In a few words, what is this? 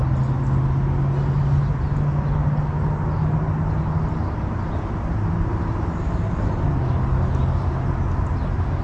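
engine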